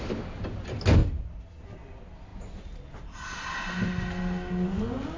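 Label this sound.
subway train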